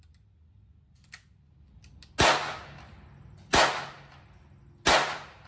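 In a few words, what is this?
gunshot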